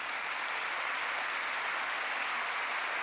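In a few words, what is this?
audience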